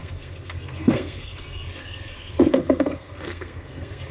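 Dull knocks from work on a mobile home's roof edge as fascia metal is fitted: one sharp knock about a second in, then a quick run of four or five knocks near the middle.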